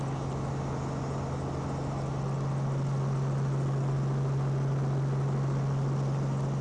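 Helicopter engine and rotor running, heard from inside the cabin: a loud, steady drone with a strong low hum, growing a little louder about two and a half seconds in.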